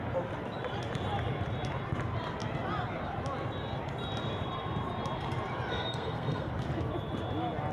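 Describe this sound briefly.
Indoor volleyball game: a steady hubbub of voices in a large hall, with the knocks of the ball being played.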